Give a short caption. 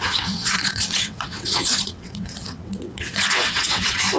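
Adidas Predator Accuracy goalkeeper gloves being bent and flexed by hand: the latex palm and the knit backhand, with its rubber grip studs, scuff and rustle in irregular bursts.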